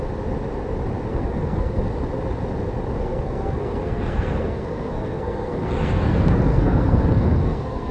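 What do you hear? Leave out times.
Wowgo 2S electric skateboard rolling steadily over asphalt, its wheels giving a continuous low rumble mixed with wind on the microphone.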